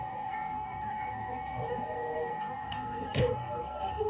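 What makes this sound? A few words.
room tone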